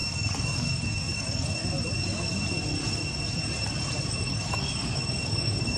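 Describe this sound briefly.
Steady high-pitched insect drone, one unbroken tone, over a constant low rumble.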